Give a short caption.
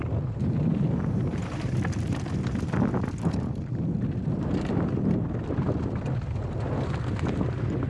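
Wind buffeting the microphone of a helmet-mounted camera on a fast downhill mountain bike run, mixed with frequent clicks and knocks of the bike and tyres over loose rock and gravel.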